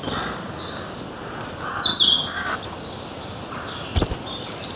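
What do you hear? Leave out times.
Wild woodland birds chirping and calling, several at once, in short high-pitched notes and trills, with a few sharp taps.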